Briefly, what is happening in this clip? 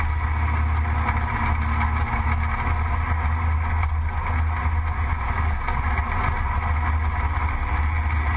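Gilera Runner 180 scooter's single-cylinder engine running steadily while riding at speed, heard on board, with road and wind noise.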